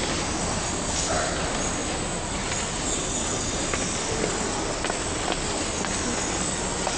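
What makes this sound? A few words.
room noise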